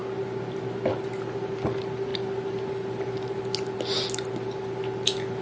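Wet mouth and throat sounds of a person gulping a drink poured from a bottle straight into their open mouth: a few scattered squishy clicks and a brief hiss about three and a half seconds in, over a steady faint hum.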